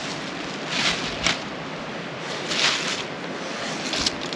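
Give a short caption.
Plastic trash bag crinkling in several short bursts as litter is dropped into it, over a steady background hiss.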